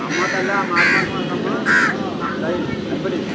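Crows cawing: about three short calls roughly a second apart in the first half, over a low murmur of background voices.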